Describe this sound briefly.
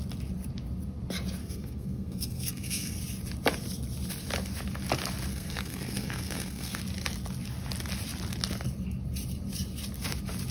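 Hands squeezing and crumbling green-tinted gym chalk, powder and soft clumps: dry crunching and crackling with sharp little snaps, easing off briefly a few times between handfuls.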